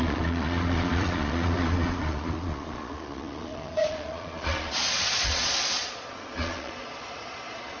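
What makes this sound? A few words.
train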